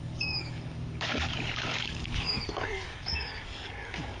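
A largemouth bass splashes as it is let back into the lake about a second in, a short noisy burst of water. A bird overhead gives a short, high, falling chirp three times.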